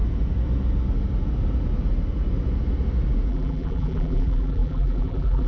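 Steady low rumble of a car driving along a town road, heard from inside the cabin. A short horn toot sounds right at the start.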